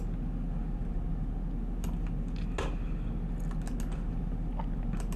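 A few scattered computer keyboard clicks over a faint steady low electrical hum, the sharpest click about two and a half seconds in.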